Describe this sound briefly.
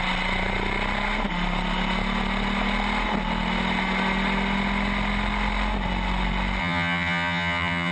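Two-stroke shifter kart engine recorded on board, running hard.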